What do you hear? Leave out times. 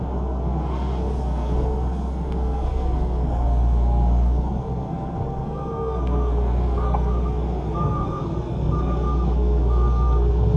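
New Holland L230 skid steer's diesel engine running as it works.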